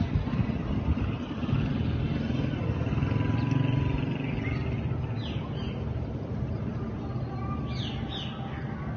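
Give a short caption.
Steady low outdoor rumble.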